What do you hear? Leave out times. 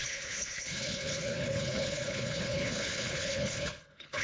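A spray nozzle hissing steadily, with a steady tone under the hiss, as jackhammer parts are sprayed to blow the dust out.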